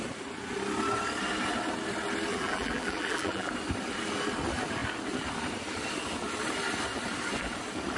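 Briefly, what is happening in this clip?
Aprilia SR GT scooter's single-cylinder engine running steadily under way.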